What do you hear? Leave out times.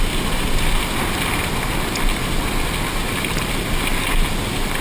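Fuji hardtail mountain bike rolling downhill on a dirt trail: a steady rush of tyre noise and wind buffeting on the microphone.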